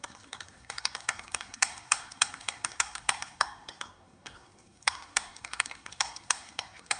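Steel spoon stirring a thick curd-and-semolina batter in a glass bowl, clicking and tapping against the glass several times a second, with a short pause about halfway through.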